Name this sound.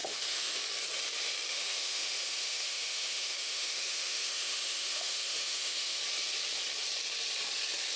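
frying food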